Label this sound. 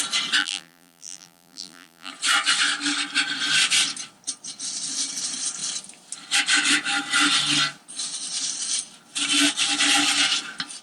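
metal canister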